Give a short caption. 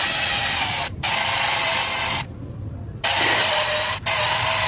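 Cordless drill running into a piece of wood in long bursts, its motor whine stopping and starting abruptly on the trigger.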